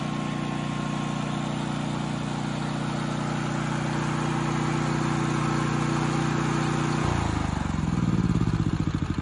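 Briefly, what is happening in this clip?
Cummins Onan P4500i inverter generator's OHV engine running steadily after its no-spark fault has been cured.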